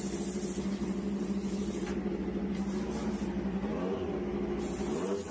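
Moto2 racing motorcycle engine running at a steady fast idle, its revs rising and falling slightly a couple of times in the second half.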